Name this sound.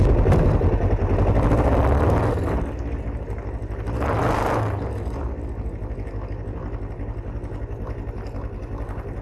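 motorcycle engine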